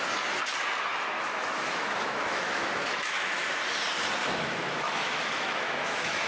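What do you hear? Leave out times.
Ice hockey play on a rink: a steady scraping hiss of skate blades on the ice, with scattered sharp knocks.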